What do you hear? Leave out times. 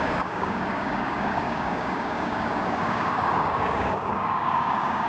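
City transit bus pulling away from a stop and driving off, its engine and drivetrain running with a few drifting tones over road and traffic noise.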